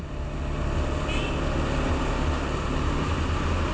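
KTM 390's single-cylinder engine running steadily under way in city traffic, mixed with wind rushing over the GoPro's microphone. A brief high chirp sounds about a second in.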